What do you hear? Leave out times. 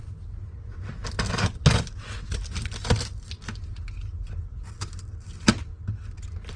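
A knife cutting and tearing through thick layers of packing tape on a cardboard box: irregular scraping and ripping.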